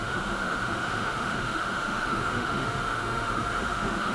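Motorcycle riding along a street: steady engine and road rumble under a constant hiss of wind on the bike-mounted camera.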